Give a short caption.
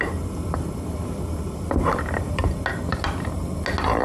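Spoon clinking against the inside of a glass while stirring starch into warm water.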